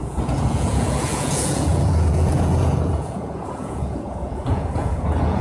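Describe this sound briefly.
A vehicle on the move: a low engine sound mixed with road and wind noise, swelling and easing several times.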